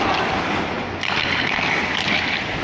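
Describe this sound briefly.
Ice hockey play: skates scraping and carving across the ice, with a few sharp clacks of sticks and puck.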